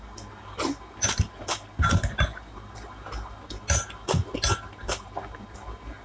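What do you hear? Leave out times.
A person eating close to the microphone: chewing and crunching.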